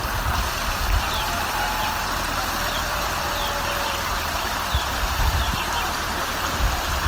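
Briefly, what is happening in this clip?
Steady rush of running water, with wind buffeting the microphone in low thumps now and then and a few faint bird chirps.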